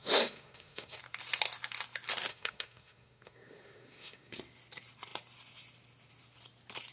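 Foil booster-pack wrapper crinkling loudly as it is opened and the cards are pulled out, then quieter rustling and light clicks of the trading cards being shuffled and fanned in the hands.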